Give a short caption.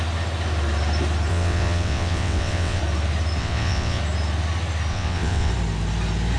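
Engine of small earth-moving machinery working on a dirt and rock site.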